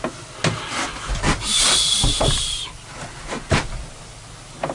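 A series of wooden knocks and clicks, with a brief scraping slide about two seconds in, from the homemade table saw's plywood tilting carriage and wooden case being handled by hand.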